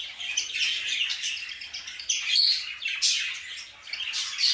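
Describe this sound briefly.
A small flock of caged budgerigars chattering and warbling, a dense run of rapid chirps and squawks. Three brief low rumbles sound underneath.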